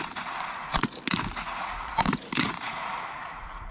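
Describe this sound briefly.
Rifle and pistol fire from several shooters at once: sharp, irregular shots, sometimes several in quick succession and sometimes overlapping, each trailing off in echo.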